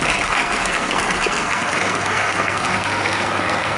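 Water pouring from a PVC pump discharge pipe and splashing into a tank: a steady, even rush of water, with a faint low hum underneath.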